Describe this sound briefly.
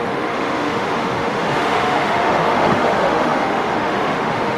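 Siemens Charger diesel locomotive standing and idling under a steady background rush.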